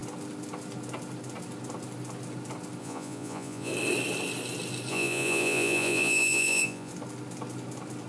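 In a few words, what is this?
lathe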